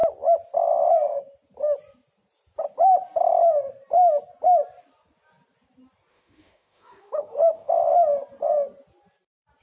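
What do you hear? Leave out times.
Spotted dove cooing: six short phrases of several notes, each note swelling and falling. The phrases come in two runs of three.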